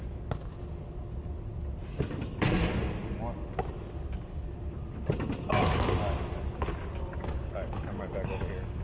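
Two loud handball thuds about three seconds apart, each followed by a long echo from the large empty arena, with a few lighter knocks between them.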